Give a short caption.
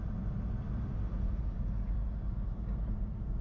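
Motor vehicle engine running steadily with a low drone.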